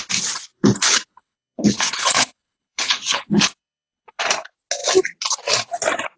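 Rustling and crunching of paper and plastic being handled, in a run of short bursts with dead silence between them where the video call's audio cuts off sharply.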